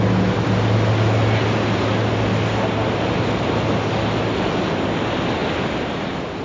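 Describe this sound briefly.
Ocean surf, a steady rushing wash of waves.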